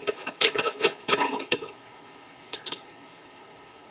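Metal tweezers clicking and scraping against a small chip package and circuit board as the chip is picked up and flipped over. A quick run of small clicks over the first two seconds, then three fast clicks near three seconds in.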